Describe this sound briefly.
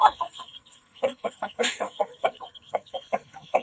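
Domestic hen clucking: a few scattered clucks.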